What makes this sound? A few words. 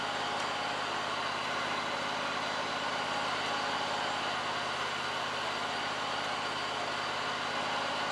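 mower engine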